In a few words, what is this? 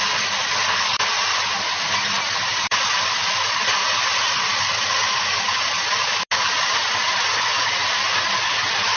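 electric drill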